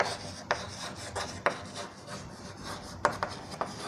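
Chalk writing on a blackboard: short scratching strokes with sharp, irregular taps as the chalk meets the board.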